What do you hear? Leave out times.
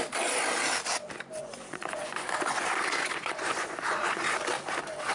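Brown paper mailer package rustling and crinkling as it is handled and lifted, with many quick crackles that swell and fade unevenly.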